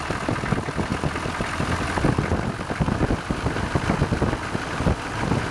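Diesel truck engine idling with a steady, rapid clatter. The fast-idle solenoid on the injection pump has dropped out, so the engine is at its normal slow idle.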